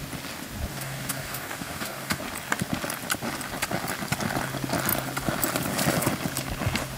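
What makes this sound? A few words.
horse hooves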